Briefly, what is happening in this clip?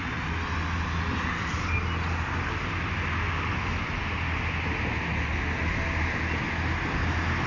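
Steady outdoor city noise, a constant hiss with a low rumble like road traffic.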